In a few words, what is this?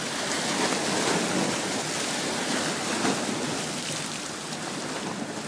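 waves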